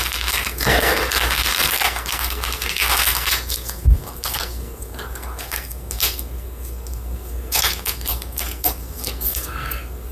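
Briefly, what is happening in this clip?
Pokémon trading cards handled and shuffled between the fingers.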